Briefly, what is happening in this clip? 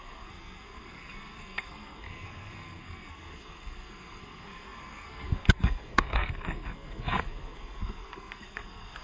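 Longboard wheels rolling fast on asphalt with wind buffeting the microphone.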